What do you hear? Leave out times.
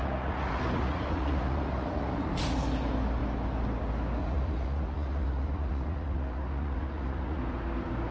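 Road traffic passing close by.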